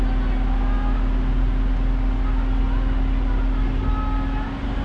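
Car engine idling, heard from inside the cabin: a steady low rumble with a steady hum that cuts off near the end as the car creeps forward.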